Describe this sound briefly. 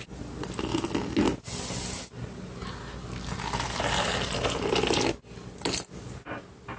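Thick green soup sloshing and splashing in a clay pot as it is stirred and ladled with a spoon, with a few sharp clicks.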